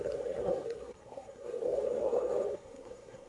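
A snorkeler breathing through a snorkel, heard muffled through an underwater camera: two long breaths in a row with a short pause between.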